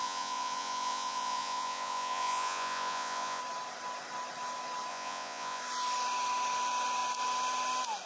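Handheld electric hair dryer blowing with a steady whine. It is switched off about eight seconds in, and its pitch falls as the motor winds down.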